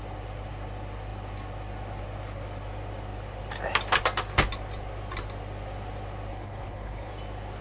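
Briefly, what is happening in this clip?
Sony record player running with a steady motor and electrical hum.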